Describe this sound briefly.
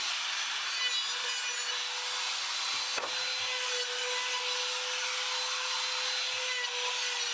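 Compact trim router running steadily with a high whine, its bit rasping as it cuts wood along a board's edge, with a few light knocks.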